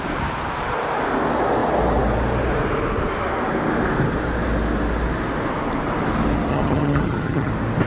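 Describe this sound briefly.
Road traffic on a busy city street.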